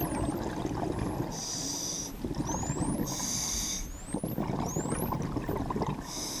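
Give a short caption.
Underwater recording of a scuba diver breathing through a regulator.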